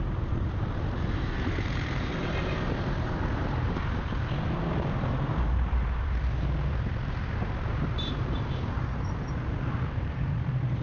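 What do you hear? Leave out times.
Motorcycle engine running steadily while riding through road traffic, with wind noise on the microphone.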